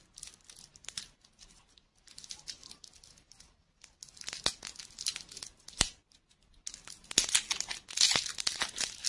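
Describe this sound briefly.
Crinkly wrapper being peeled and torn off a ball lollipop by hand.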